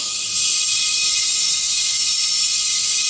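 Neurosurgical drill with a round burr bit, switched on and running free in the air: a short rise in pitch as it spins up, then a loud, steady high whine that cuts off suddenly near the end.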